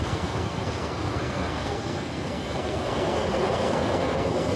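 Freight train wagons rolling past, a steady loud rumble and clatter of steel wheels on the rails.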